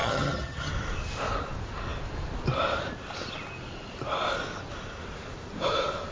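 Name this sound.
breathing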